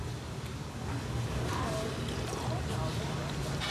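Indistinct voices over a steady low rumbling background, with one short sound from a voice a little under two seconds in and a brief sharp sound near the end.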